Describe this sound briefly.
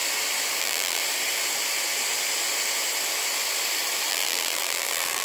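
Electric drill running steadily with a carving bit cutting into a wooden hiking stick: a constant motor whine over the hiss of the bit grinding the wood.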